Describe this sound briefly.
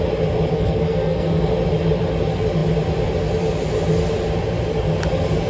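Steady low rumble with a faint even hum.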